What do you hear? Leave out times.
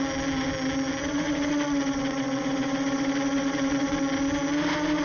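QAV250 quadcopter's electric motors and propellers whining steadily, heard close up from the onboard camera, the pitch wavering up and down as the throttle changes.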